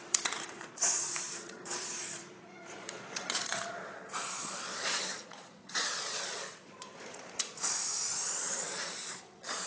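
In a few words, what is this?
spray paint can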